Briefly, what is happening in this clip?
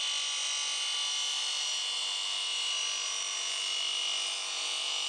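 Motor-driven circular saw on a traveling cross-cutter cutting through a PVC foam board.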